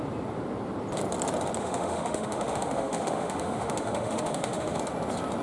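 Steady road-traffic noise from cars moving through a city street crossing, with faint, irregular high ticking from about half a second in.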